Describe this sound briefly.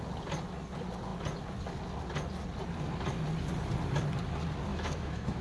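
Scattered metal clicks and scrapes of a filter wrench as a diesel engine's spin-on fuel filter is screwed on and tightened.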